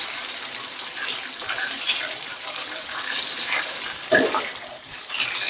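Masala-coated fish frying in hot oil in a pan: a steady sizzle with crackling, and two louder moments near the end.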